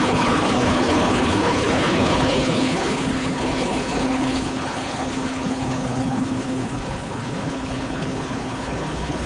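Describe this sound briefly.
Steady mechanical drone of the shop air compressor that supplies the CNC turn-mill centre.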